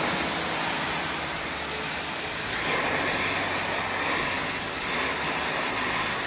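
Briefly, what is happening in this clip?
Pressure washer jet spraying water onto a whole fish and a wet wooden board, blasting off scales and slime: a steady hiss of spray over a low hum.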